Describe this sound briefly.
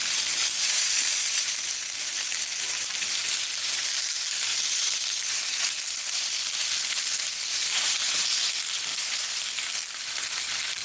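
Pork slices and sliced onion sizzling in oil in a frying pan, a steady frying hiss, with a few light taps as the slices are turned with wooden chopsticks.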